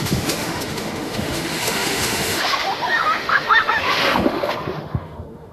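Small waves lapping along a shallow sandy shore lined with washed-up seaweed, a steady watery wash with faint distant voices from a crowded beach, easing off near the end.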